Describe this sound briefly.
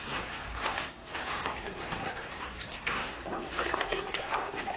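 Bare hands working thick wet paint: irregular wet swishing, squelching and sloshing, as the hands stir liquid paint in a plastic bucket and smear it.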